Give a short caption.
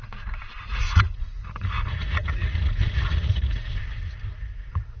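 Wind buffeting the microphone of a handheld action camera on a hike over rocks, with scattered sharp clicks and scrapes from footsteps and handling.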